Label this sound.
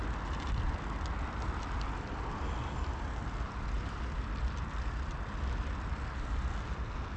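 rumble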